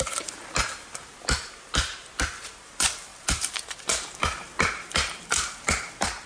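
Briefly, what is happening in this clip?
A hand saw cutting through a small green tree trunk in fast back-and-forth strokes.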